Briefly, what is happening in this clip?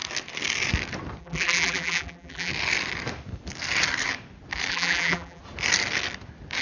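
Access LiteRider soft vinyl roll-up tonneau cover being rolled up by hand, its hook-and-loop side strips pulling off the bed rails.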